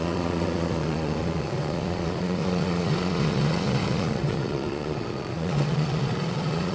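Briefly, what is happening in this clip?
Yamaha MT-10's crossplane inline-four engine under way on the road.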